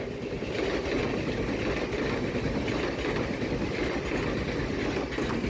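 A Taiwan Railways TEMU2000 Puyuma tilting electric multiple unit running past at close range: a steady rumble of steel wheels on the rails.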